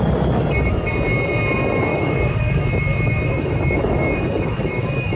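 Several motorcycles running at speed in a close pack, with wind on the microphone. A steady high-pitched tone joins about a second in.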